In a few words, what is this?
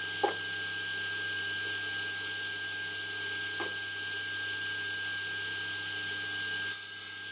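table saw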